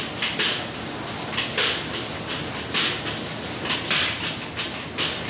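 Metal wok ladle knocking and scraping against a steel wok about once a second during stir-frying, over the steady rush of a high-flame gas wok burner.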